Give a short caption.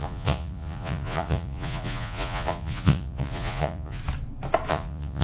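A cardboard box of hockey card packs being opened and its wrapped packs pulled out and stacked by hand: irregular rustling, crinkling and light taps.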